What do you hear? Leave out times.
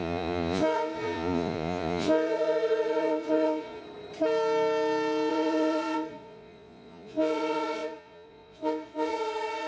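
Diesel-electric locomotive's multi-tone air horn, sounded again and again: several long blasts.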